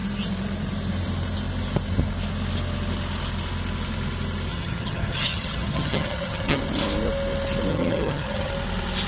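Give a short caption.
Diesel engine of a long-reach excavator running steadily while it digs.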